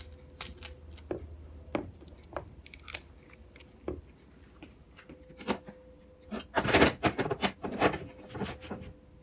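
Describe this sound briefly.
Handling noise of an iPad being fitted in a wooden frame and fixed to a wall: scattered clicks, taps and knocks.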